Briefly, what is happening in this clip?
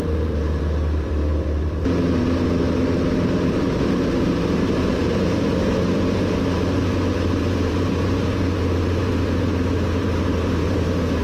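Cessna 152 Aerobat's four-cylinder Lycoming engine and propeller running at power, a loud steady drone heard from inside the cockpit. Its note shifts a few times as the aircraft manoeuvres.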